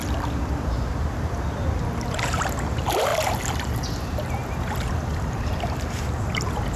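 Pool water lapping gently close to the microphone over a low, steady rumble. About three seconds in there is one brief, louder sound that rises in pitch.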